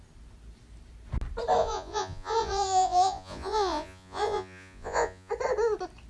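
A baby laughing in a string of short bursts that begins about one and a half seconds in and stops shortly before the end.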